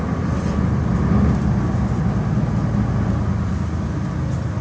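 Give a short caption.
Solaris Urbino 12 III city bus driving, heard from inside the passenger cabin.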